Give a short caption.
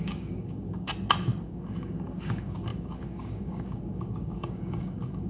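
Scattered small clicks and scrapes of a screwdriver turning the terminal screws on a plastic Wi-Fi wall switch as wires are fastened.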